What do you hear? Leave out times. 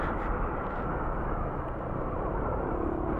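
Honda ADV 150 scooter on the move: its single-cylinder engine running steadily under a heavy rush of wind on the bike-mounted microphone.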